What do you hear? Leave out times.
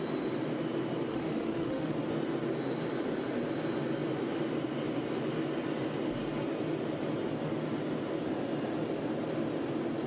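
Steady drone of an aircraft's engine and rushing air, heard from on board in flight, with a thin high whine that dips slightly in pitch now and then.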